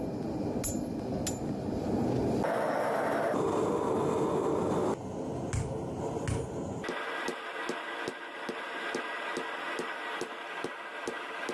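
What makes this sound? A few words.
hammer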